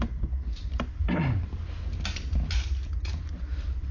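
Metal parts being handled and set down: a series of separate clinks and knocks, with a longer falling scrape a little under one and a half seconds in, over a steady low rumble.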